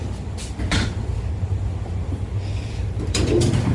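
Clothes dryer being restarted: a sharp click, then the machine's low, steady motor hum, which grows stronger near the end as the drum gets going.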